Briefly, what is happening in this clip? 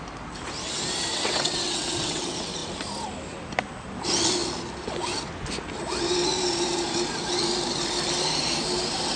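Electric drive motor and gears of a radio-controlled 6x6 Mercedes truck whining, the pitch rising and falling as the throttle changes, with its tyres running over dirt and dry leaves.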